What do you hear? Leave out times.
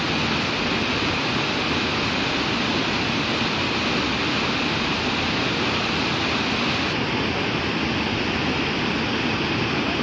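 Steady, dense rush of whitewater pouring down a river waterfall and over rock ledges.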